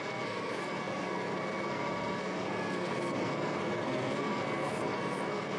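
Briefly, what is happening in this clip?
CNC lathe turning a bagpipe base stock from African blackwood.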